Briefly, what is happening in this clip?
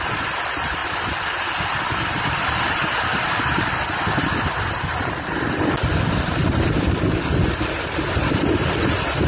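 Stream water rushing steadily as it tumbles over a low drop into white water.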